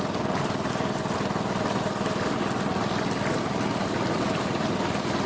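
Small wooden boat's engine running steadily as the boat moves across calm water, a fast, even beat that does not change pitch.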